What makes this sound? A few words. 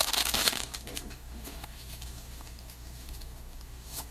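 plastic wrapper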